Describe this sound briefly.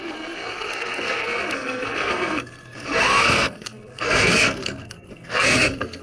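RC rock crawler's electric motor and geared drivetrain whining under throttle, the pitch wandering as it climbs.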